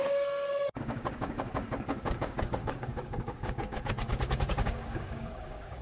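A steady horn-like tone for about a second and a half that cuts off abruptly, then a tractor engine starting up and chugging in an even rhythm of about five beats a second.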